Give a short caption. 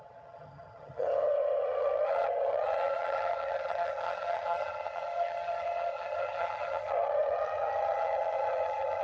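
Steam locomotive's chime whistle blown in two long blasts, several tones sounding together.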